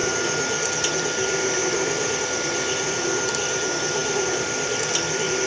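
Delta 3D printer at work printing a part: a steady whir of its fans and stepper motors with a constant high whine, and a few light ticks.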